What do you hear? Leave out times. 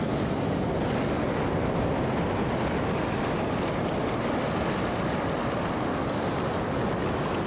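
Sea surf breaking and washing over a rocky, stony shore: a steady rush of water, with wind noise on the microphone.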